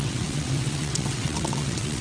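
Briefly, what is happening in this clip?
Steady low hum of room tone with a few faint, scattered small clicks and rustles: cord being handled and pulled through a hole in a cardboard craft piece.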